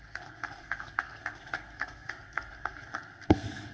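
Hands clapping in a steady rhythm, about three or four claps a second, with one louder thump near the end.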